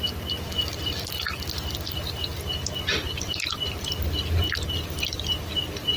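Close-miked chewing of a soft dadar gulung, a rolled crepe filled with sweet grated coconut, with scattered wet mouth clicks.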